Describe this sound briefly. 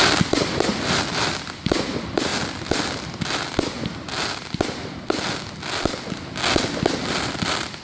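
A 100-shot Exploding Galaxies firework cake firing shot after shot.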